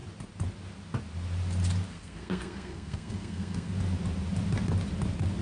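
Small foam ink blending tool dabbing ink onto die-cut paper leaves on a craft sheet: scattered, irregular light taps and clicks.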